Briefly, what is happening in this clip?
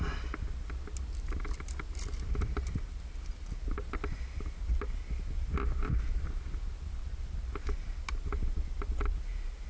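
Climbing gear handled on the rock: scattered metallic clicks and clinks of carabiners and a cam as protection is placed in a crack and clipped, over a steady low rumble.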